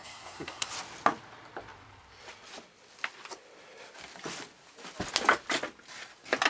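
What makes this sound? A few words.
debris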